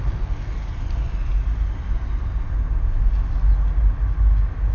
all the mornings of the ... - aug 5 2013 monday 07:26